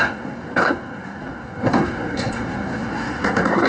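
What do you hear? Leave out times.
Kitchen clatter: pots, dishes and utensils knocking and clinking in several separate bursts, over a steady low hum.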